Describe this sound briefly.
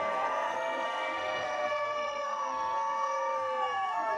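A crowd of guests cheering and whooping, with many long, drawn-out shouts overlapping one another.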